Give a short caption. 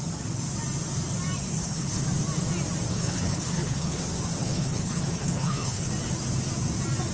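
Steady low rumbling outdoor background noise with faint distant voices.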